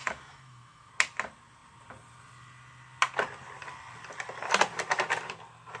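Sony SLV-D350P VCR mechanism, cover off, clicking as a front-panel button is pressed, then a few separate sharp clicks and, near the end, a quick run of mechanical clicks and clatter as the transport unloads the VHS tape for ejection.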